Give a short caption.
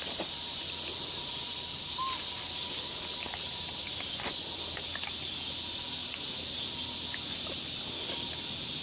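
Steady high-pitched insect drone with scattered small clicks and rustles.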